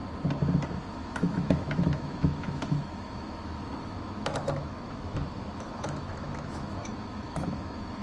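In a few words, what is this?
drill chuck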